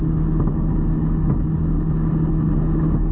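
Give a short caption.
Boat motor running with a steady, unchanging hum.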